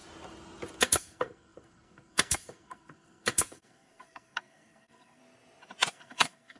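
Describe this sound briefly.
Pneumatic nailer driving nails into wooden boards: many sharp shots, in pairs and quick runs.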